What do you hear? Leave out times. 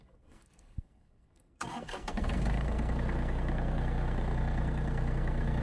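John Deere 3025E compact tractor's diesel engine cold-started.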